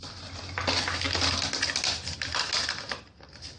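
Toy packaging being handled out of view: a dense run of crinkling and sharp clicks starting about a third of half a second in.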